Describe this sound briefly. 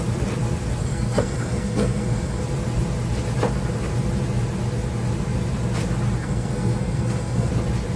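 Kitchen knife chopping eggplant on a plastic cutting board: a handful of light, spaced taps.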